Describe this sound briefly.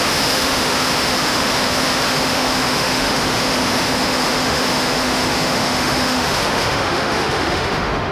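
Loud wind rush over the onboard camera of a J-Power Sky Surfer electric RC glider in flight.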